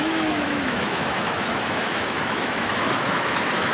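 Loud, steady rushing of a flood of water and mud flowing past, with a short, slightly falling tone near the start.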